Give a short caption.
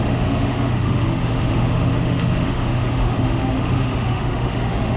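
John Deere tractor's diesel engine running at low revs, its speed rising and falling slightly as the tractor is manoeuvred into position.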